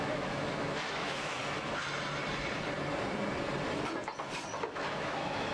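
Injection moulding machine running a plastic cap mould: a steady mechanical drive noise with a steady hum, as the mould opens and closes again through one moulding cycle.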